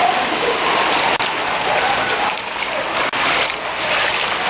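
Floodwater running over a street, a steady rushing noise.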